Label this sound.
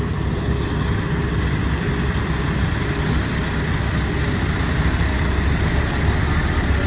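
tractor loader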